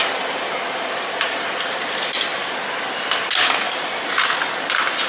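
Small plastic clicks and brief scrapes as a plastic pry tool works at the circuit board inside a Dyson V8's handle housing: a handful of scattered ticks, the sharpest about three and a half seconds in and a quick run of them near the end.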